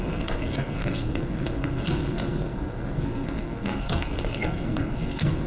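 Tarot cards being handled, drawn from the deck and laid down on a wooden table: a scattering of short, soft clicks and taps, the sharpest about three and a half seconds in.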